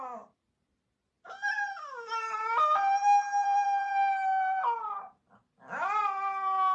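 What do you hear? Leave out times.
Husky puppy howling.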